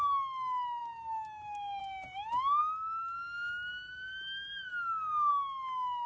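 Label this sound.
siren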